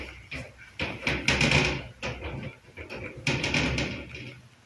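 Close handling noise: a run of rustles, crackles and light knocks as things are handled near the microphone, dying away near the end.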